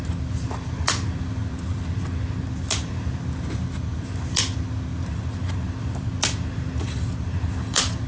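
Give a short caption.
Copper pennies set down one at a time on a paper worksheet.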